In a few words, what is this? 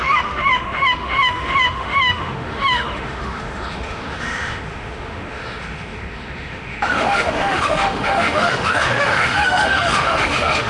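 bird flock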